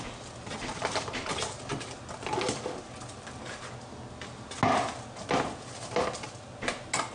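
Kitchen handling sounds as tater tots are moved into a small container: light scraping and clinks of a utensil and dishware, with a sharp knock about four and a half seconds in and a few lighter knocks after it.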